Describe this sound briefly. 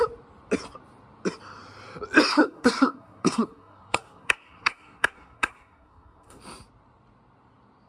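A man coughing hard and repeatedly after a bong hit.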